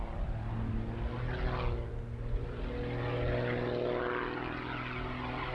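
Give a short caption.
Highly modified Pitts Special S2S aerobatic biplane's piston engine and propeller droning through an aerobatic routine, the pitch rising and falling several times as the plane climbs, dives and passes.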